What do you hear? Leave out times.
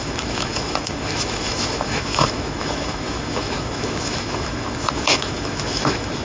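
Flush side cutters snipping and cracking the plastic housing of a small electrochemical gas sensor: a scattered series of small sharp clicks.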